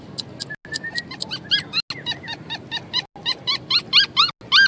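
A puppy whining in a rapid run of short, high yelping cries, about three or four a second, getting louder toward the end, with sharp clicks between them.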